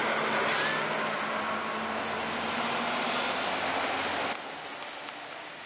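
A motor vehicle's engine running, with a dense rushing noise and a steady low hum. It cuts off abruptly about two-thirds of the way through, leaving a softer rushing hiss.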